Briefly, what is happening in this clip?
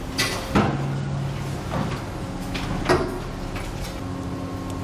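Excavator engine running steadily on a demolition site, with several sharp knocks and clanks of breaking concrete and debris.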